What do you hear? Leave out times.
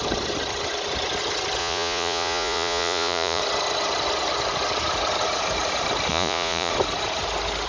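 Fiat 500's 1242 cc Fire four-cylinder petrol engine heard close up under the open bonnet.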